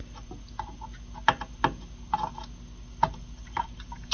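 Soldering iron heating solder wick on a circuit board's solder pads to desolder a capacitor: faint, irregular small clicks and crackles, the strongest about a second and a half, two and three seconds in.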